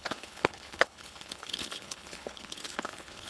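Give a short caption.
Crook knife cutting out the bowl of a wooden spoon.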